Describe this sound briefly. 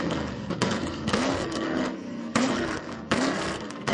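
Dodge Charger engine idling loudly.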